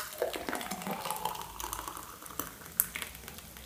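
Thick beetroot smoothie pouring from a steel blender bowl into a drinking glass, faint, with a few light ticks.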